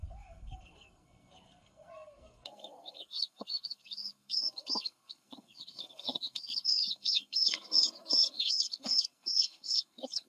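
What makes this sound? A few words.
chicken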